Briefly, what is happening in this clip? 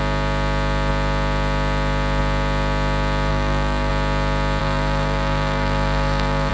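Steady electrical mains hum with a buzz of many even harmonics, unchanging throughout.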